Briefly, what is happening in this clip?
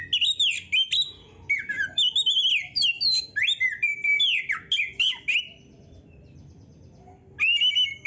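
Oriental magpie-robin (kacer) singing loudly in four bouts of rapid, varied whistled notes that sweep up and down in pitch, with short pauses between them, over a faint low hum.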